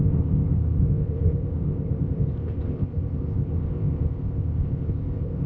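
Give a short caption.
Cabin noise inside an Airbus A319-132 on approach: a steady low rumble of airflow and its IAE V2500 engines, with a constant mid-pitched hum over it.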